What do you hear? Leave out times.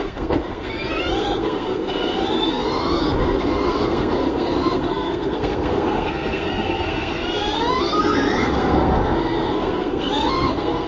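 Electric drive motor and gears of a Traxxas Slash 2WD RC short course truck whining, rising in pitch each time it accelerates, again and again, over steady tyre noise on gravel and asphalt.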